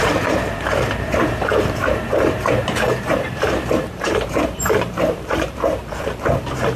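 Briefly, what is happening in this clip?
Cow being milked by hand into a metal pot: a steady rhythm of short squirts of milk hitting the milk already in the pot.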